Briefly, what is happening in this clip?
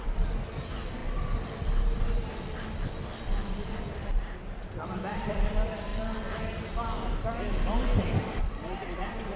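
Wind rumbling on a helmet camera and bike tyres rolling over a packed-dirt BMX track during a race.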